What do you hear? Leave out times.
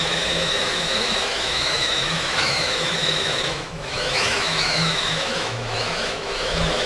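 Small electric motor of a 1/10-scale 4WD RC drift car whining, its pitch rising and falling again and again as the throttle is worked, with a few brief dips where it lets off.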